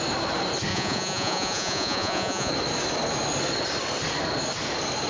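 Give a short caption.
Large single-cylinder 50 horsepower Miller natural gas stationary engine running, a steady mechanical clatter with a constant high whine over it and light regular strokes.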